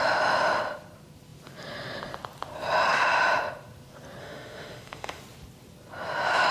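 A woman's forceful exhalations through the mouth, three of them about three seconds apart, with quieter inhales between: breathing out on the effort of each spinal twist against a spring-loaded handle.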